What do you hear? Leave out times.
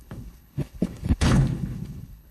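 Irregular knocks and thuds of something wooden rattling.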